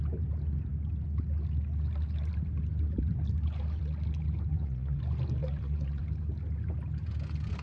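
Water lapping and trickling against the hull of a small outboard boat, over a steady low rumble.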